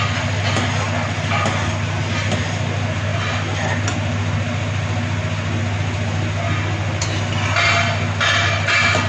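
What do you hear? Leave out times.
A steady low mechanical hum, like a small motor running.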